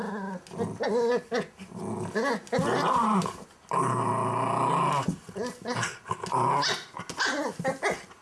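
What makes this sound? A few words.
dog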